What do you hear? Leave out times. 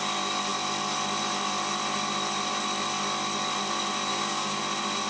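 Refrigeration condensing unit running: compressor and condenser fan motor humming steadily, a dense even machine drone. The fan is turning slowly on its new speed controller, not yet up to full speed.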